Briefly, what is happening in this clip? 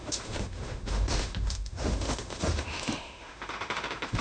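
Cardboard shipping box being opened by hand: cardboard and packing tape tearing, scraping and crinkling in irregular bursts, with a few sharp knocks.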